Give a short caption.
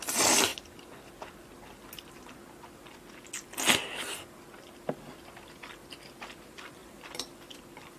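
Close-up mouth sounds of eating wide buckwheat liangpi noodle sheets.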